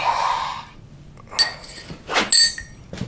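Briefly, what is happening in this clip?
Hammer striking a slot punch driven through a red-hot steel bar on the anvil.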